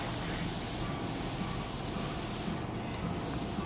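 Steady background hiss of room noise with no distinct event, apart from a faint tick about three seconds in.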